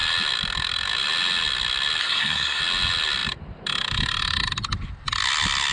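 Clicker ratchet of a large conventional saltwater reel buzzing as line is pulled off: a run, with something taking the bait. The clicking stops briefly twice a little past halfway, and low wind rumble sits on the microphone.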